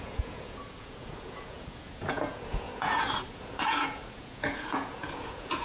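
A knife blade scraping and clacking on a wooden cutting board as diced onion is pushed off it: about half a dozen short scrapes starting about two seconds in.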